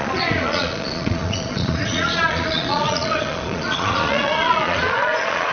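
Live basketball game sound in a gym: a ball dribbling on a hardwood court, with short squeaks of sneakers and the voices of players and spectators.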